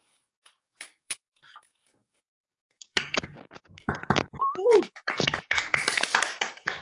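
Several people clapping over a video call, heard as dense, choppy hand claps that start together about three seconds in after a near-silent pause with a couple of faint clicks. A short voice call rises and falls a second or so after the clapping begins.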